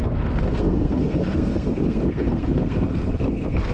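Steady rushing noise of wind buffeting the camera microphone, mixed with the rumble and rattle of a mountain bike rolling fast over a packed-dirt trail.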